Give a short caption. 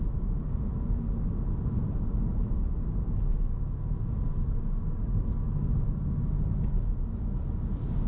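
Steady low rumble inside the cabin of a 2009 Audi S5 cruising on a wet road: its 4.2-litre V8 engine together with tyre noise.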